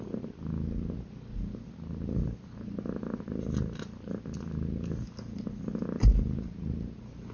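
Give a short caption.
Soft, steady cat purring from a mother cat nursing her kittens.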